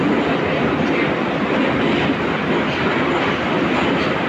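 Metro car type 81-541.2 running between stations, heard from inside the passenger car: a loud, steady rumble of wheels and running gear on the rails.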